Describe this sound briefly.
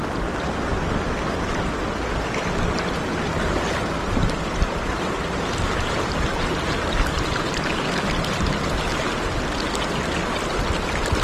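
River rapids rushing steadily, an even wash of fast-flowing water.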